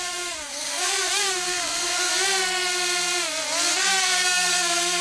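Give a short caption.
Quadcopter drone's propellers and motors humming steadily in a pitched whine.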